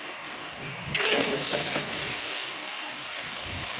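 Automatic riveting machine setting a rivet in a metal bucket lock: a sudden loud burst of noise about a second in that fades over about a second, over the machine's steady drone.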